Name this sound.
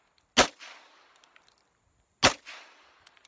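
pistol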